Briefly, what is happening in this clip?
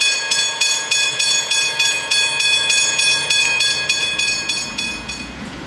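Machinery at a work train loading concrete sleepers.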